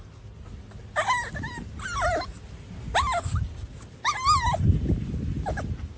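Puppy whimpering in high, wavering squeaky cries, four loud ones in quick succession and a couple of fainter ones near the end, with a muffled rustling of handling partway through.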